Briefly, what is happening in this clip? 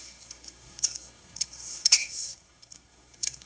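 Eating at the table: a metal spoon clinking and scraping on a plate in scattered sharp clicks, with napa cabbage leaves being torn and chewing.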